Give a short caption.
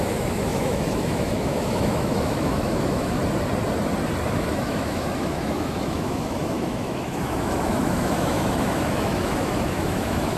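Ocean surf.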